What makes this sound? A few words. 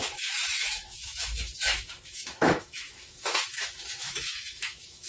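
packaging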